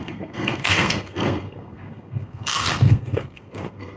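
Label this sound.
papad crunching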